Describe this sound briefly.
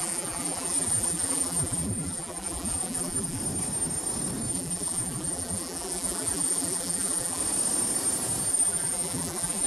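Falcon 120 model jet turbine running steadily on the ground: a thin, steady high whine over a broad rushing exhaust noise.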